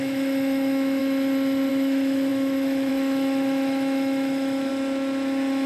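Stepper motors of a DIY CNC machine driving an axis at a slow, steady feed during an automatic center-finding probe move: a steady pitched whine that stops near the end, with short pitch sweeps as the motors speed up and slow down. The motors are noisy at this slow speed.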